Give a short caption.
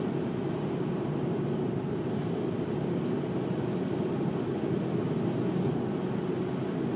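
Car driving at highway speed: steady road, tyre and engine noise.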